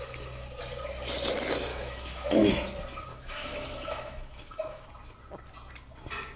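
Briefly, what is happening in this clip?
Close-miked eating by hand: wet chewing and lip-smacking mouth sounds, with fingers scraping and gathering rice on a stainless-steel plate. A few louder smacks stand out, over a low steady hum.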